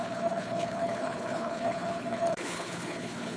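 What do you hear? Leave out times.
Steady engine hum aboard a sailing catamaran, a mix of fixed tones over a noisy rumble.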